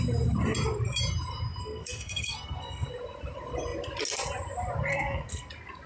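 Scattered metallic clinks and taps of hand tools and brake parts being handled at a motorcycle's rear wheel hub as the brake is taken apart, with one louder clink a little past the middle.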